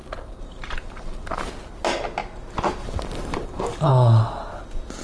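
Mouth sounds of a man eating ramen noodles: chewing and smacking with a few sharp clicks, then, about four seconds in, a short open-mouthed vocal exhale that falls in pitch.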